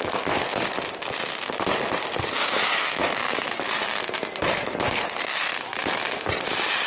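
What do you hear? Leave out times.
Many New Year's fireworks going off at once: rockets, bursts and firecrackers in constant bangs and crackling.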